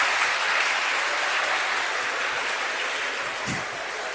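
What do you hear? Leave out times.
Large audience laughing and applauding, the noise dying away gradually.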